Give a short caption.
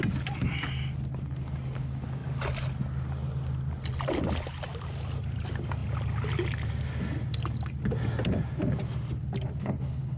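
A boat motor runs with a steady low hum on the water. Scattered short knocks and splashes come from the kayak and water.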